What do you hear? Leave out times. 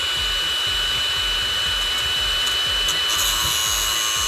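Cordless angle grinder running at full speed with a steady high whine.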